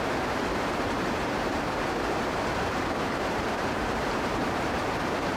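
River water rushing over shallow rapids: a steady, even rush without a break.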